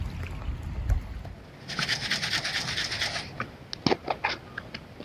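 Wind rumbling on the microphone. Then comes a second and a half of scratchy rustling, and a run of sharp clicks, as a plastic food tub's lid is handled and prised open.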